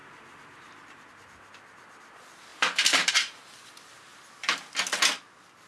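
Scraping on the wooden hammer-handle blank: two short bursts of quick rubbing strokes, the first about three seconds in and the second near five seconds.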